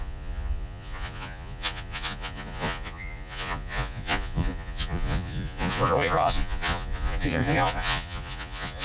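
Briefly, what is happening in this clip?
Hands working the plastic dash bezel and its clips loose on a Ford F-550's dashboard: scattered clicks, knocks and rattles of plastic trim, over a low steady hum.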